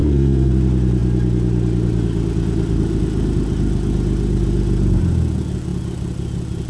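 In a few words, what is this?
car exhaust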